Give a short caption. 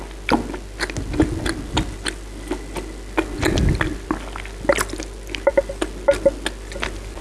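Close-miked chewing and crunching of soaked Kyrgyz edible clay: irregular crisp crunches and wet mouth clicks, with sips from a cup in between.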